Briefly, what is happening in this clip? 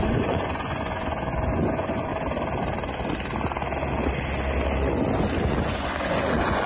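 Helicopter lifting off at close range and flying away, its rotor and turbine running loud and steady. Rotor wash is blasting snow against the microphone.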